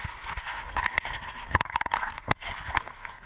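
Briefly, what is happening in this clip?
Handling noise from a handheld GoPro in its case.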